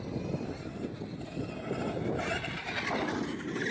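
Traxxas X-Maxx electric RC monster truck driving over a dirt track: its brushless motor and drivetrain whine over the noise of the tyres on dirt. The sound grows higher and louder about two and a half seconds in and again near the end.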